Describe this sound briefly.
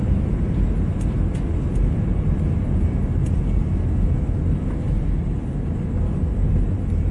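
Airbus A321 on its takeoff roll, heard from inside the cabin: the engines at takeoff thrust and the wheels on the runway make a loud, steady, deep rumble.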